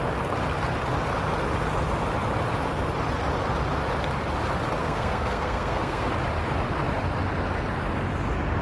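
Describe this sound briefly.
Fountain jets splashing steadily into a shallow pool, a constant rushing of water.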